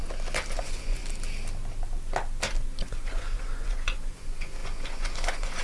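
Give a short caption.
Hands handling trading-card packaging: scattered light clicks and crinkles of card stock, plastic and a foil pack wrapper, over a faint steady low hum.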